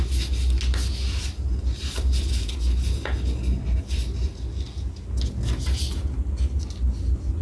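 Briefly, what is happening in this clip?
A sheet of paper being handled, folded and creased by hand: rustling, rubbing and short sharp crease sounds over a steady low hum.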